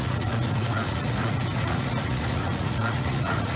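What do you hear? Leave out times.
Small metal lathe running with a steady motor hum as its cutting tool turns down the hub of a nickel-plated toy train drive wheel.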